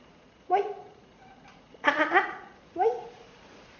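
Siberian cat meowing: about four short, rising meows, the loudest a pair about two seconds in.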